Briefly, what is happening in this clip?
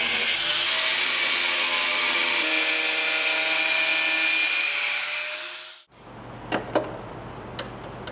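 A cordless drill boring corner holes through the Jeep's sheet-metal cowl in a few short bursts.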